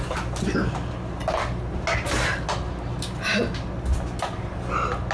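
Two people drinking from plastic bottles without stopping: scattered short clicks and crackles of the plastic and gulping, about half a dozen sounds over the few seconds.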